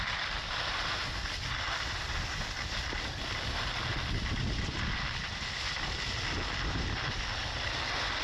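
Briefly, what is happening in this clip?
Wind buffeting a moving camera's microphone, with the hiss of skis scraping over packed snow swelling and fading as they turn.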